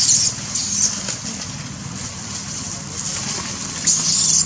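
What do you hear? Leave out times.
Irregular short bursts of rustling and scratching with faint high squeaks from macaques moving about, over a steady low hum.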